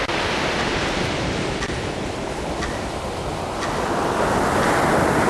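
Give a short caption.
Sea surf breaking and washing up a beach.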